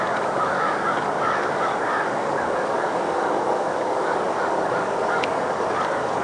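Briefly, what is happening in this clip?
A flock of geese honking, many overlapping calls at once.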